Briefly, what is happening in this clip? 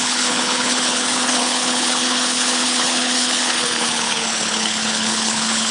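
A John Deere pro stock pulling tractor's diesel engine in a runaway, running flat out at a steady pitch with its injection pump stuck wide open and dumping fuel.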